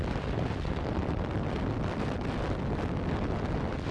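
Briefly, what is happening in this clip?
Wind rushing over the microphone of a moving Kawasaki Ninja 300 motorcycle at city road speed, with the bike's parallel-twin engine running steadily underneath.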